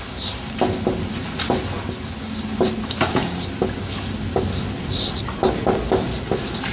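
Dry-erase marker writing on a whiteboard: irregular sharp taps as the tip strikes the board, with a couple of brief squeaks of the tip dragging.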